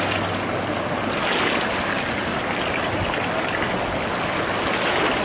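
Small waves washing steadily, with a brief louder swell about one and a half seconds in and again near the end.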